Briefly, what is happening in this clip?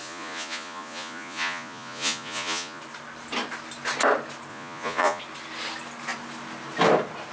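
Knife work on a whole yellowtail on a cutting board: scattered knocks and scrapes.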